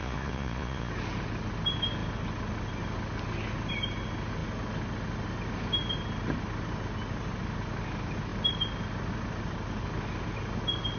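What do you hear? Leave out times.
Land Rover Discovery engine running steadily at low revs as the 4x4 crawls over a rutted sandy track.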